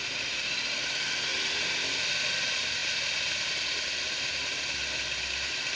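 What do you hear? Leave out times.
A group of motorcycles riding slowly, heard from one of the bikes. Faint engine notes rise and fall under a steady hiss.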